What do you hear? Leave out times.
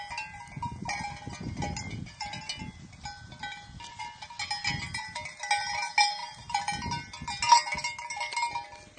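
A flock of sheep wearing neck bells moving about, the bells clanking again and again at uneven intervals.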